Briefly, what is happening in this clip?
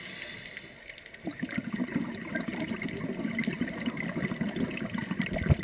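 Scuba diver's breathing through a regulator, heard underwater.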